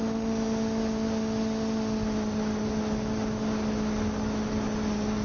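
Quadcopter's four brushless motors and 9x5 propellers droning at a steady pitch in flight, heard from the onboard camera, with a thin high whine above the hum.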